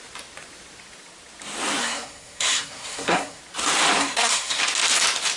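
Cardboard shoebox and its tissue paper being handled: scraping and rustling start about two seconds in, a sharp knock comes a little after three seconds, then a denser stretch of paper rustling.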